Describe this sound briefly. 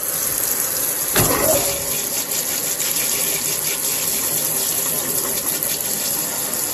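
Pull-down kitchen faucet spray running steadily, the water spraying onto plant roots in a stainless steel sink.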